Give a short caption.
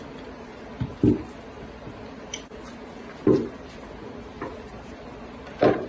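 Hollow knocks of turned wooden bowls being set down or knocked together.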